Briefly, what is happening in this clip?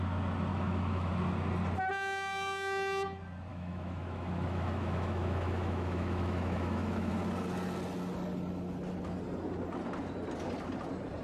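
Narrow-gauge diesel train, an Mk48 locomotive hauling open wagons.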